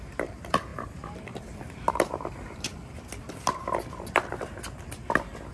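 Pickleball paddles hitting plastic balls: sharp pops at uneven intervals about a second apart, some loud and some fainter.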